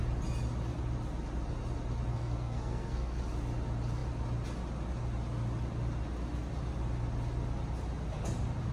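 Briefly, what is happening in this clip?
Steady low machinery drone, with a few sharp knocks of a knife against a stainless-steel work table.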